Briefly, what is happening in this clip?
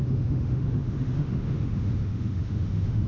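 Strong wind buffeting the microphone: a steady low rumble that never lets up.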